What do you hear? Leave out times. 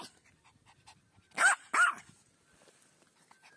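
Puppy barking at play.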